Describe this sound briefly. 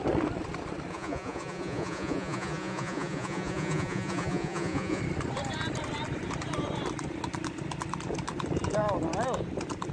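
A horse's hooves clip-clopping fast on asphalt as it pulls a wooden racing cart, over a steady rush of road and wind noise.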